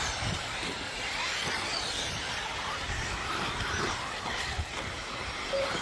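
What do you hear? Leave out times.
1/8-scale off-road RC buggies racing on a dirt track, a steady mix of motor and tyre noise.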